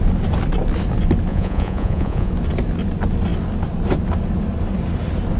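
Pickup truck driving slowly over rough, rocky ground, heard from inside the cab: a steady low engine and tyre rumble with a few short knocks and rattles.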